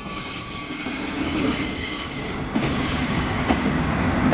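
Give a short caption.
A diesel railbus rolling over station points, its wheels clicking over rail joints and squealing in high-pitched tones on the turnouts.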